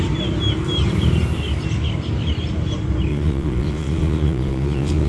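A bird calling a quick run of short, repeated chirps through the first half or so, over a steady low rumble.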